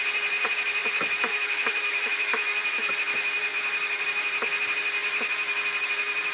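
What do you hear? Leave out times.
Cockpit background on a Yak-42D's cockpit voice recorder while the jet holds on the runway: a steady high whine and a lower hum over hiss.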